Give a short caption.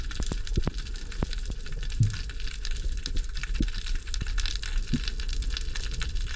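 Underwater ambient sound: a steady hiss full of small clicks and crackles, with a few louder knocks.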